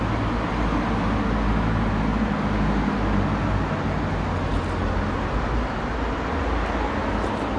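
Steady background rumble with a hiss over it, even and unbroken, with a couple of faint ticks.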